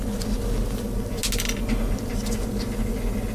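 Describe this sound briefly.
A few sharp plastic clicks and snips as a styrene kit sprue is handled and a part is cut from it with sprue cutters.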